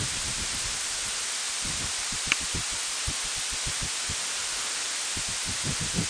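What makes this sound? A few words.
wind noise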